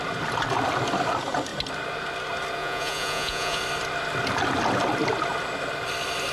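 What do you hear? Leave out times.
Scuba regulator exhaust bubbles heard underwater.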